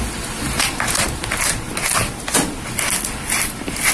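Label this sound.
spatula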